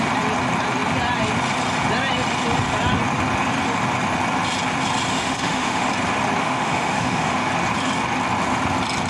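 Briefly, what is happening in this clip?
A motor-driven lathe running steadily while a hand chisel scrapes into the spinning wooden spindle.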